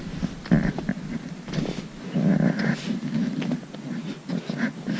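Footsteps crunching through snow and a trekking pole planting in it, uneven crunches and clicks, with heavy breathing close to the microphone.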